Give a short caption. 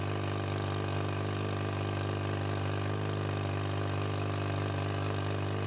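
Chopper motorcycle engine held at steady high revs during a stationary burnout, spinning the rear tyre. The pitch barely changes.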